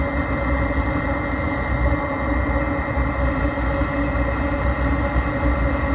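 Webasto ThermoTop C diesel coolant heater running steadily, its blower and burner giving an even hum with a few constant tones over a low rumble. It is early in its warm-up, with the coolant hoses still about 16 °C.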